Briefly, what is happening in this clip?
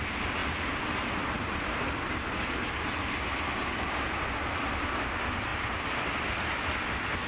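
Freight cars of a passing train rolling by close: steady, loud noise of steel wheels on rail.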